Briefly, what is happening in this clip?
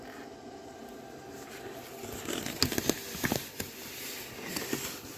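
Handling noise: light rustles and clicks from hands and the phone.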